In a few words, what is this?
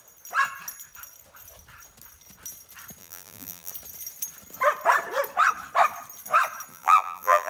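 dog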